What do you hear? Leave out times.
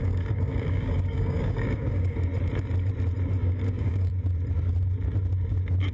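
Steady low rumble of wind buffeting and road vibration on a seat-post-mounted GoPro Hero 2 while cycling on city streets in a strong wind.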